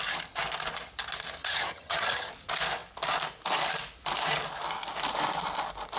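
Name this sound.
coins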